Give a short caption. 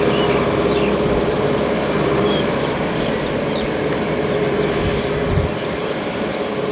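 Kubota M6040SU tractor's four-cylinder diesel engine running steadily under load while it pulls a disc plough through wet paddy soil.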